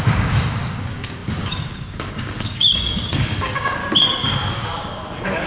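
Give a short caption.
Badminton doubles rally on a wooden sports-hall floor: repeated sharp racket hits on the shuttlecock, thudding footsteps and short high squeaks of court shoes on the boards, ringing in a large hall.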